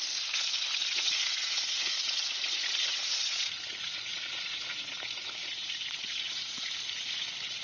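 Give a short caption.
Whole climbing perch fish frying in hot oil in a pan, a dense steady sizzle and crackle, with spatula stirring.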